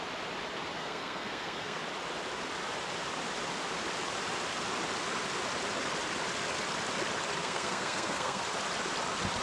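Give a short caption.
Mountain stream cascading over rocks in small waterfalls.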